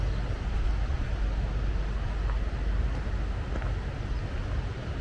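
Steady outdoor rushing noise with a low rumble, with a few faint clicks.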